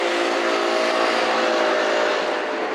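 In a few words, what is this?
engine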